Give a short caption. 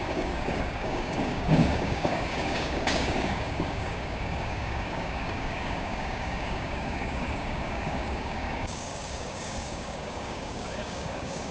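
Indian passenger train coach running on the rails, heard from the open doorway.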